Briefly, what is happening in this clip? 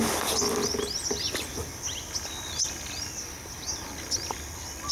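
Birds chirping: many short, high calls scattered throughout over quiet outdoor ambience.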